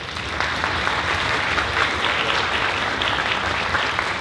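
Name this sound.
audience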